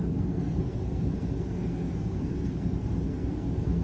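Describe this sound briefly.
A car engine running with a steady low rumble of driving noise, its note shifting a few times as the vehicle moves.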